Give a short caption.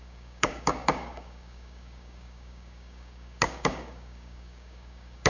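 A mallet striking a chisel that chops out a mortise in ash.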